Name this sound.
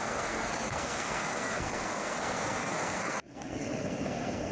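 river rapids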